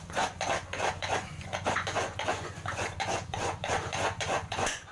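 Fresh coconut meat grated by hand against the toothed metal blade of a coconut grater (kudkuran): quick rhythmic scraping strokes, about three a second, over a steady low hum.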